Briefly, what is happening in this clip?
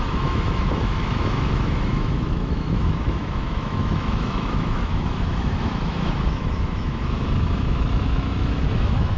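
Motorcycle riding through town traffic: wind rumbling on the microphone over the bike's engine and the sound of passing vehicles, steady throughout.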